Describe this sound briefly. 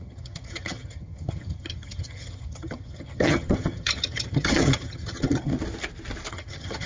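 Scattered knocks, clinks and scraping of hand tools and metal brake parts while a rear brake assembly is taken apart.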